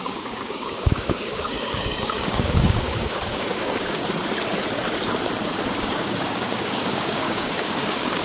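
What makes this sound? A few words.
stream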